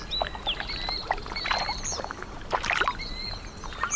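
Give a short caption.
Several wild birds singing and calling together.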